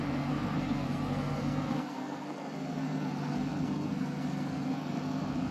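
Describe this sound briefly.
JCB backhoe loader's diesel engine running at a steady speed while the rear backhoe digs a trench.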